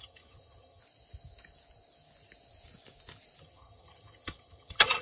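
Insects droning steadily on one high, even tone. Faint low knocks of handling run underneath, and a sharper knock or rustle comes about five seconds in.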